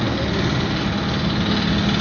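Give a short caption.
A large engine running steadily in street noise.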